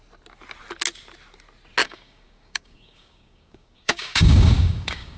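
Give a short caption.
Mechanical clicks of a magazine-fed EK Archery Cobra Adder crossbow being handled and cocked.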